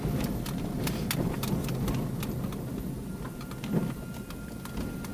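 Road noise inside a car's cabin on an unpaved gravel road: a steady low rumble of tyres and suspension, with irregular clicks and knocks from gravel and bumps, and a heavier thump about three and a half seconds in.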